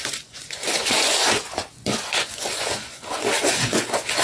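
Packaging of a diamond painting kit being handled and opened: crinkling and rustling, loudest about a second in, then a few short crackles.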